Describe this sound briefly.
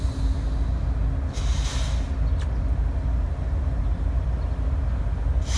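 CSX GE Evolution-series (GEVO) diesel locomotive idling with a steady low rumble, while compressed air hisses out in three short bursts.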